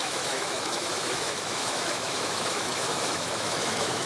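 Steady rush of water along the hull of a moving tour riverboat, an even hiss with no breaks.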